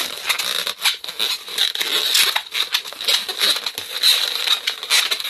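Inflated latex 260 modelling balloons rubbing and squeaking against each other as they are twisted and wrapped together by hand, in an irregular run of squeaks and crackles.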